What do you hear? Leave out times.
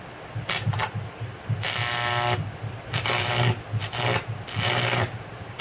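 High-voltage arc from a microwave oven transformer striking between aluminium and iron, buzzing and crackling in irregular bursts as it catches and breaks.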